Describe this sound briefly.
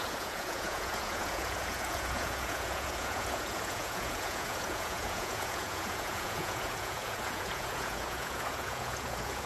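Running water in a stream, flowing steadily as a continuous, even rush with no breaks.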